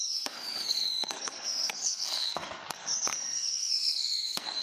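Fireworks going off: a run of sharp bangs and cracks, over which two long, high whistles slowly fall in pitch, one after the other.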